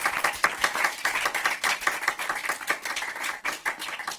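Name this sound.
audience applause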